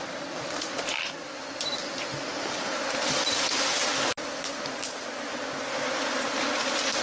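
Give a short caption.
Insects buzzing steadily, with a few short sharp clicks and rustles of brush.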